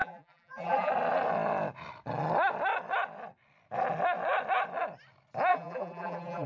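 Dog growling and snarling at its own reflection in a mirror, in four bouts of about a second each with short gaps between them.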